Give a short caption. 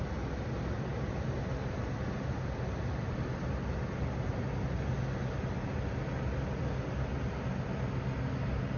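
Combine harvester running steadily under load while cutting and threshing standing grain: a continuous engine hum with the threshing drum and mechanism over it.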